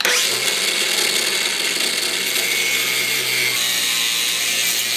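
Cordless angle grinder with a cutoff wheel spinning up about a third of half a second in and running steadily, cutting a small bracket piece off; its motor begins to wind down in a falling whine at the very end.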